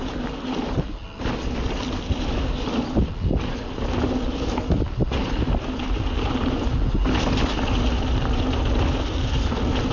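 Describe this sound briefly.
Mountain bike descending a rough enduro trail: wind buffeting the bike-mounted camera's microphone over a rumble of tyres and frame, with repeated knocks as the bike rattles over rocks and roots.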